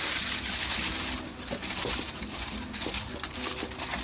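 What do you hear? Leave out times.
Aluminium foil crinkling as it is laid over a metal roasting tray and crimped around the rim.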